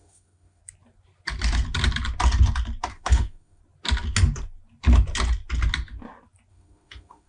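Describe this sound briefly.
Typing on a computer keyboard: three quick bursts of keystrokes with short pauses between them.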